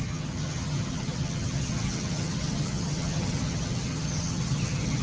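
Steady low rumbling noise with a hiss over it, with no clear single source.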